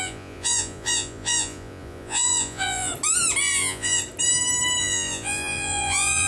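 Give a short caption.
Small rubber squeaky ball squeezed over and over by hand: a run of short, high squeaks that bend up and down, broken by a few longer drawn-out squeals.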